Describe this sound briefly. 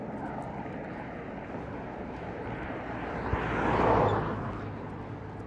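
Road traffic passing.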